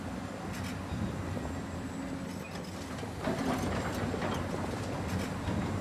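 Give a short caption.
Electric motors and gearboxes of a toy-scale RC excavator whirring steadily while it digs, with many small clicks and knocks from the gears, tracks and bucket working the soil.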